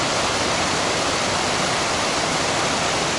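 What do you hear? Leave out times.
Steady, even rushing of running water from a mountain stream or spring.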